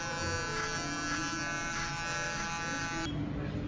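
Electric hair clippers buzzing steadily as they shave the hair up the back of the neck into an undercut, stopping abruptly about three seconds in.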